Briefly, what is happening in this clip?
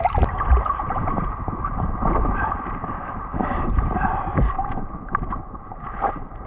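Water gurgling and washing around a camera held underwater while snorkelling.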